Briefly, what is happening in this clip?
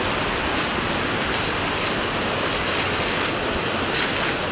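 Green River running over a shallow rocky bed: a steady rushing hiss of water.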